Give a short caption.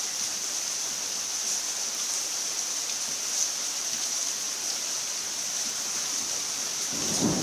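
Steady rain hiss.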